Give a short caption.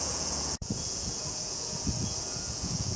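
Cicadas droning in the trees.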